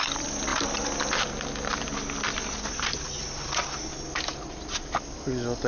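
Steady high-pitched insect buzz outdoors, with the irregular footsteps of someone walking with the camera. A short voice-like sound comes near the end.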